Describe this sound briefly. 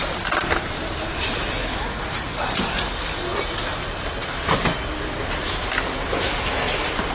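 Scattered clicks and knocks of plastic door trim and screws as a car's inner door panel is taken off with a screwdriver and by hand.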